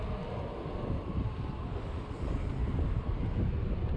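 Wind noise on the microphone of a camera mounted on a moving mountain bike's handlebars, with the bike's rolling noise on pavement; a steady, rough low rumble.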